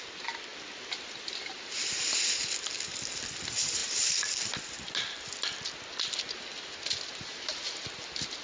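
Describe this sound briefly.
Firewood being chopped and split with a Skrama, a large chopping knife.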